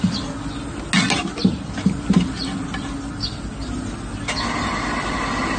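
A metal cooking utensil clicks and taps against a pan as blanched leafy greens are lifted out of the hot water, a few sharp clicks between about a half and two and a half seconds in. Under it runs a steady low hum, with faint, short high chirps now and then.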